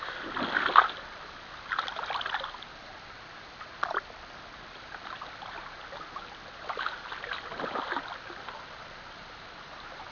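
Water splashing and sloshing in short bursts around a hand and a trout held in a shallow stream to revive it, over the steady run of the stream; the loudest splash comes about half a second in.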